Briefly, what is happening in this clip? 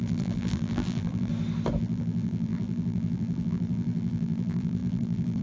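A steady low mechanical or electrical hum with a slight regular pulse.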